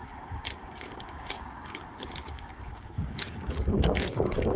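Bicycle freewheel hub ticking as the bike rolls along, with wind rumbling on the microphone that is strongest about three and a half seconds in.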